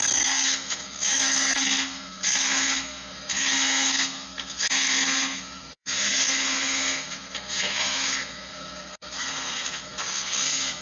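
Wood lathe running with a steady hum while a gouge cuts the spinning wooden spindle in a string of short passes, about one a second, each a burst of cutting noise lasting under a second, as the beads are shaped toward round.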